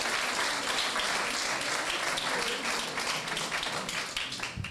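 Audience applauding, the dense clapping thinning to scattered separate claps after about four seconds and cutting off abruptly just before the end.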